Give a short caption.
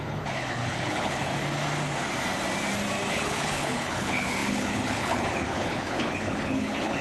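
Caterpillar 773D rigid dump trucks' V12 diesel engines running and pulling away along a gravel haul road. The engine pitch rises a few times as they accelerate.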